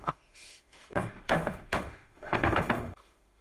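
Hammer striking a chisel that is cutting into the lid of a steel tin can: sharp metallic blows in three bunches, the last about three seconds in.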